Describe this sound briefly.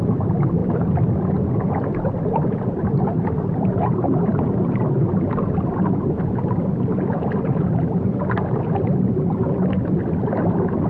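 Continuous underwater water ambience: a steady low rush with constant small bubbling and gurgling, without pause or change.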